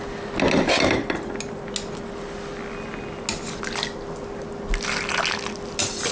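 Ladle clattering against a stainless steel stockpot while chicken and crab are lifted out and set into an earthenware pot, loudest about half a second in, then scattered clinks and broth splashing as it is ladled in near the end.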